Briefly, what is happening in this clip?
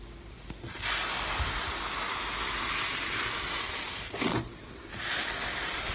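Hands squeezing and pressing bead-filled clear slime: a dense run of small crisp crackles and pops.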